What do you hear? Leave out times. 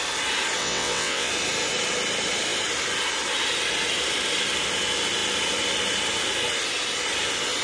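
Electric mixer running steadily at one speed, beating pound-cake batter.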